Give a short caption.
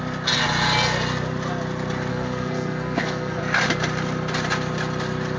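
Echo Bear Cat SC2170 chipper shredder running steadily on its engine, with bursts of crackling and snapping as branches are fed in and shredded.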